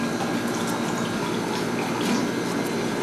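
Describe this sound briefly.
Kitchen food preparation: scattered clinks and knocks of utensils and dishes over a steady machine hum.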